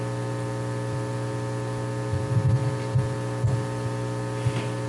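Steady electrical mains hum with its buzzy overtones, and a few soft low thumps about halfway through.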